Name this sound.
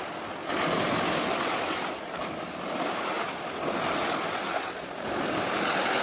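waves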